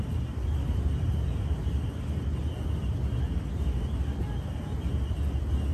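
Open-air rail cart running through a tunnel: a steady low rumble of its engine and wheels on the rails, with a steady high-pitched ring above it.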